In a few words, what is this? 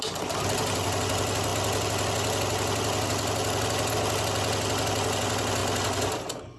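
sewing machine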